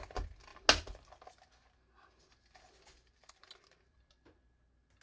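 Plastic resistor assortment box being opened: two sharp plastic snaps about a second apart, then light rattling and rustling as gloved fingers pick through its compartments.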